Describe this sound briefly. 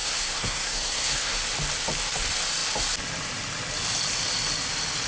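Baby octopus and onion in a spicy red sauce sizzling in a nonstick frying pan, stirred with a spatula that clicks and scrapes against the pan.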